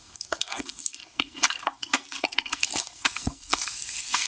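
Close-miked mouth sounds of eating soft ice cream: irregular wet smacks and clicks of lips and tongue on a spoonful, with the wooden spoon scraping inside the small ice cream cup.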